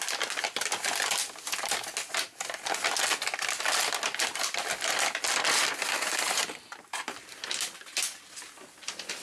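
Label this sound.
plastic bag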